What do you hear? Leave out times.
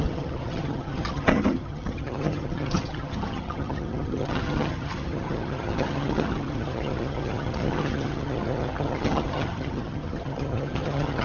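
Wind and sea water around a small fishing boat, with a faint steady hum.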